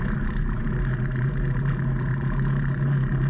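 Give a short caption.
Can-Am Maverick Trail 800's Rotax V-twin engine running under way at a steady, moderate speed, its note holding nearly constant over a steady hiss.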